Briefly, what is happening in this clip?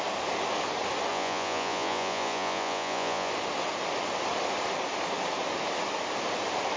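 Jion Falls waterfall: water falling and crashing into whitewater, a steady, even rush that does not change.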